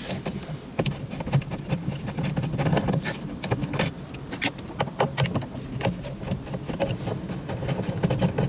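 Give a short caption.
Screws being undone and the Honda Civic's metal-cased factory radio unit worked loose and handled in the dashboard: irregular light clicks, taps and metallic clinks.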